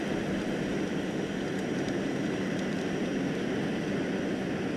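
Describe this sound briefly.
Semi truck fully engulfed in fire: a steady roar of flames over the constant drone of a running engine with a steady low hum.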